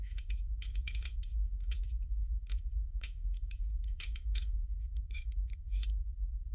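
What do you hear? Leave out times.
Parts of a field-stripped pistol clicking and clinking as gloved hands handle them and set them down on a ribbed mat.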